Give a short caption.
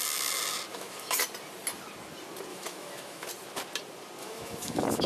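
Angle grinder with a thin cutting disc cutting the steel of an old circular saw blade in repeated short passes. The motor's whine drops in pitch each time the disc bites into the metal, under a loud grinding hiss.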